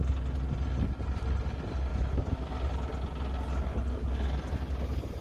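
A boat's engine running steadily with a low drone while the boat is under way, with wind and water noise over it.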